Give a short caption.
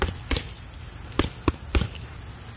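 Boxing gloves slapping into focus mitts in quick combinations of two to five sharp punches with short pauses between, over a steady high insect drone.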